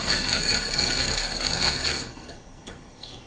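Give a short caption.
Wooden gears and ratchet pawls of a scroll-sawn wooden mechanical calendar clattering steadily as the mechanism is run.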